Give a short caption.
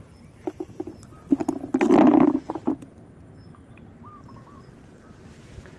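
Apple snail shells knocking and splashing as a snail is put into a plastic bucket holding water and other snails: a few light clicks.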